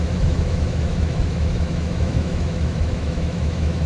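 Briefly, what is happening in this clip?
Chevrolet 6.0-litre Vortec V8 starts up and settles into a steady idle, run for a minute after a fresh oil fill before the oil level is rechecked.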